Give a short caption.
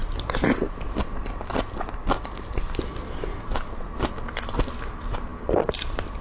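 Close-miked mouth sounds of a person eating soft whipped-cream cake: a run of wet mouth clicks and chewing.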